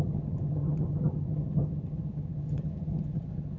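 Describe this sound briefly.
A low, uneven rumble, strongest in the deep bass, with a few faint crackles on top.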